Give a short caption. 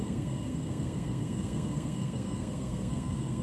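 Steady drone of a single-engine high-wing light plane's engine and propeller, heard from inside the cabin in flight.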